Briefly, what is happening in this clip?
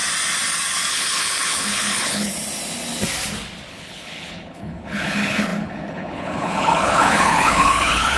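CNC milling machine spindle drilling an aluminium 6061 part under flood coolant.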